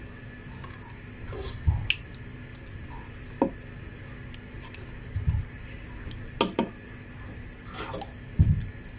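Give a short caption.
A spoon scooping thick strawberry jam from a metal pot into a glass jar: irregular clinks and knocks of the spoon against the pot and the jar, over a faint steady hum.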